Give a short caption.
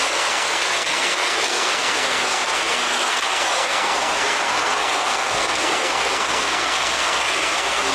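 Waterfall rushing: a loud, steady, even noise.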